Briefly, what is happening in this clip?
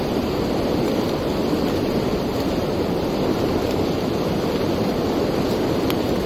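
Steady rush of flowing floodwater, an even noise with no breaks or changes.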